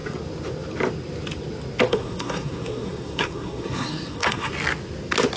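A handful of sharp clicks and taps over a low background hum, the loudest about halfway through and near the end.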